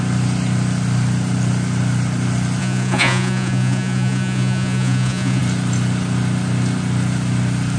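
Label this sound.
pressure washer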